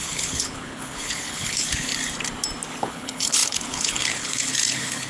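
Fishing reel being cranked against a hooked smallmouth bass: scattered faint clicks and ticks over a low, steady background of wind and lapping water.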